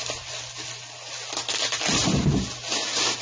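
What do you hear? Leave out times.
A bag of yarn being handled and opened, crinkling and rustling in irregular bursts.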